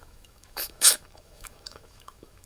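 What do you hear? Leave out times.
Close-up eating sounds of mutton curry eaten by hand: biting meat off the bone and chewing.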